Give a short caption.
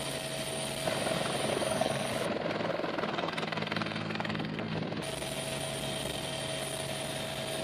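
CH-146 Griffon twin-turbine helicopter heard from inside the cabin: a steady drone from rotor and turbines with a constant high whine.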